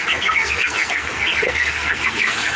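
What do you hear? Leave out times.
A large flock of broiler chickens chirping and peeping continuously, many short high calls overlapping into a steady chorus.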